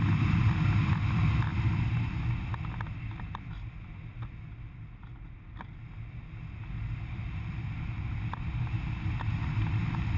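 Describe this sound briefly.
ParkZone Radian electric glider's motor and propeller running at a steady pitch.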